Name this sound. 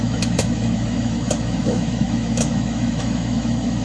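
screwdriver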